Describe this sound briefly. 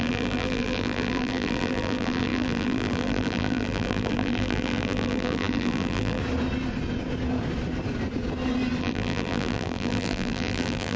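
Canadian Pacific double-stack intermodal freight train passing at speed: a steady, even rumble of steel wheels on rail with a low hum, and faint wavering high squeals from the wheels.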